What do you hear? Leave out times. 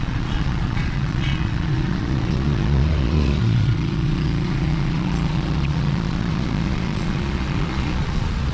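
Street traffic noise: a continuous low engine hum of road vehicles.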